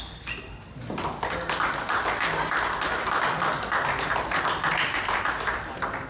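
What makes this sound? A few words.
table tennis ball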